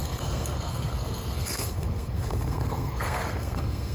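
Can of Great Stuff window-and-door spray foam dispensing through its straw into a gap in the frame: a short hiss, then a longer softer hissing sputter as the foam comes out, with a few sharp clicks, the loudest near the end.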